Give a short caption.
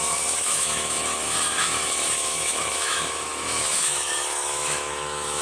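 Backpack brush cutter running under load as its blade cuts through grass and shrubs, the engine note rising and dipping again and again as the blade bites and frees.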